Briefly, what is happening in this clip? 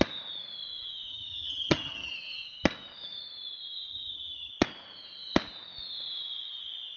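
Aerial firework shells bursting in a display, about eight sharp bangs at irregular intervals, over a chain of high whistling tones that each glide downward and overlap one another.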